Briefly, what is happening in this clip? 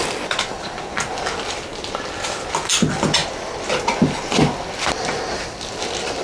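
Filleting knife boning out a pig shoulder: irregular sharp clicks and taps of the thin blade against bone and cutting board, with soft rustling between them.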